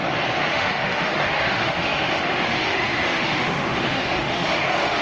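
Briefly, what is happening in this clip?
Jet engines of a taxiing easyJet Airbus A320-family airliner at low taxi power: a steady, loud rushing whine with no breaks.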